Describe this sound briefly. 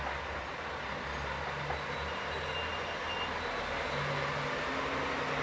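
KiHa 40-series diesel railcars.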